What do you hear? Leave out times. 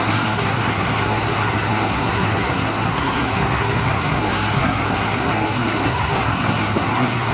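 Cummins 5.9-litre diesel engine of a Ford F800 bucket truck running at a steady speed while the aerial boom is worked.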